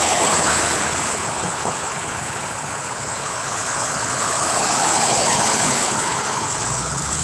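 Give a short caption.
Road traffic: cars and trucks driving past one after another, each swelling and fading, about four passes in all.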